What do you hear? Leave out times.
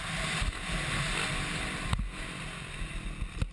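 Motocross dirt bike engine running hard, revving up and falling back again and again through the lap, close to the microphone with heavy rushing noise over it.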